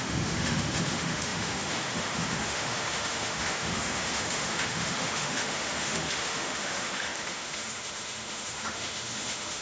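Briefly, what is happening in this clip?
Steady rain falling.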